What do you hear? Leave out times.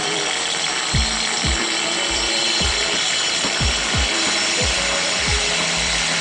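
DeWalt angle grinder spinning a 5-inch vacuum-brazed diamond hole saw, cutting dry through porcelain tile with a steady, harsh grinding noise.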